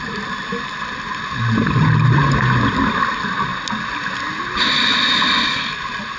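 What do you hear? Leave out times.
A scuba diver breathing through a regulator: about five slow breath cycles, each with a loud stretch of bubbling and hissing with a low wavering tone.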